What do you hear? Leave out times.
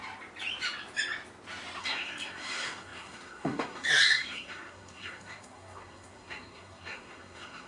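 Mixed indoor flock of pet birds (budgies, canaries, cockatiels and other small parrots) chirping and squawking in short, scattered calls.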